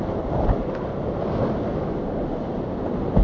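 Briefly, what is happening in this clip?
Whitewater rapids of a glacier-fed alpine river at flood stage, rushing steadily all around a kayak moving through the current. Short splashes of waves and paddle strokes come through it.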